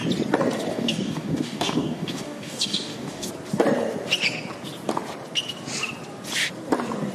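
Tennis rally on a hard court: sharp racquet strikes on the ball every second or two, with sneakers squeaking and scuffing on the court surface between shots.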